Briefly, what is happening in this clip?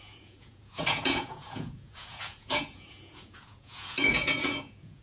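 Metal clicking and clinking from a wrench turning the forcing screw of a bearing puller clamped in a bench vise, in short irregular bursts as a tight bearing is drawn off its shaft.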